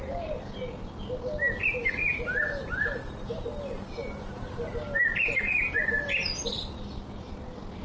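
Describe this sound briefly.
Small songbirds chirping.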